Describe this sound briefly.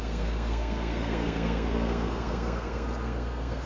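Street traffic: a deep engine rumble from a passing bus or heavy vehicle.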